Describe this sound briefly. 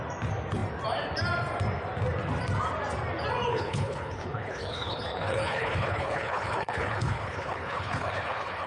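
Several basketballs bouncing irregularly on a hardwood gym floor as players dribble and shoot around, with people talking in the background.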